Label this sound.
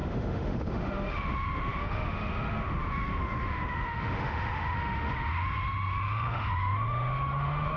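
drifting car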